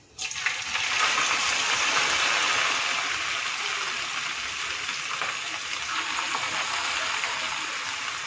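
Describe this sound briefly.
Boiled noodles deep-frying in hot oil in a steel kadai.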